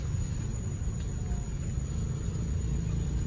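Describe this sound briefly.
Steady low outdoor rumble with a constant thin, high-pitched whine above it and a few faint ticks.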